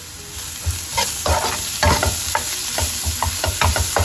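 Chopped onions and spices sizzling in oil in a nonstick frying pan. From about a second in they are stirred briskly with a spatula, which scrapes and knocks against the pan over the sizzle.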